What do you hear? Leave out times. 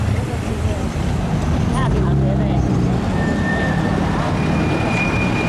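Car engines running and accelerating through a tight corner one after another in slow traffic.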